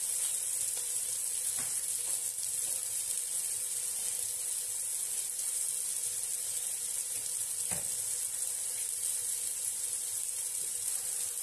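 Sliced onions and tomatoes sizzling in hot oil in a pot, a steady high-pitched hiss.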